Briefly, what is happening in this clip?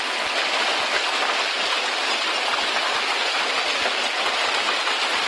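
Golf-ball-sized hail and rain pelting tarmac and parked cars: a loud, steady hiss of countless impacts that never lets up.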